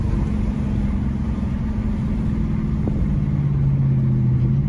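2020 Dodge Challenger R/T's 5.7-litre HEMI V8 with its mid mufflers deleted, heard from inside the car while driving: the exhaust runs steadily with a low drone, which grows stronger about three seconds in.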